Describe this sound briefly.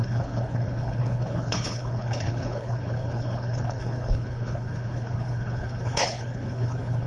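Metal ladle scraping and clinking against a stainless steel cooking pot while a thick beef and vegetable stew is stirred, with scattered sharper knocks of metal on metal over a steady low hum.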